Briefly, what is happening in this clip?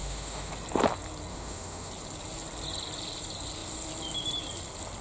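Water sprinkling from a watering can's rose onto soil and seedlings: a faint steady hiss of spray.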